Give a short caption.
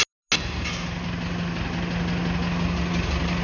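Diesel engine idling steadily.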